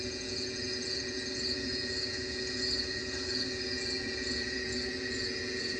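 Crickets chirping steadily and densely, with a low steady hum underneath.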